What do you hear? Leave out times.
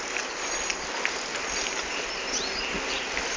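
Steady rushing outdoor noise of a bicycle ride down a paved street.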